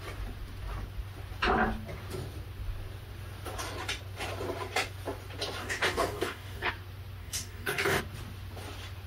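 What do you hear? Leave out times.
Scattered light knocks, bumps and rubbing of laminated particleboard furniture panels being handled during flat-pack assembly.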